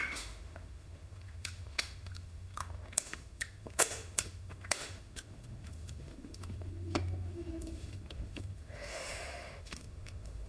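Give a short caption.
Fingers mixing rice and dal on a metal plate.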